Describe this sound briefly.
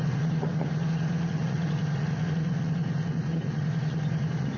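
An engine running steadily at a constant speed, making a loud, unbroken low drone, like idling.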